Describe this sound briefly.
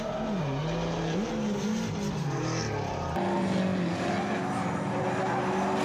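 Drift cars' engines revving hard and dropping back over and over through slides.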